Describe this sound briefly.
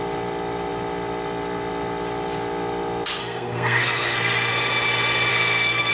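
Flex wet polisher spinning a 1000-grit NSI diamond pad over a water-fed quartz countertop, a steady motor whine.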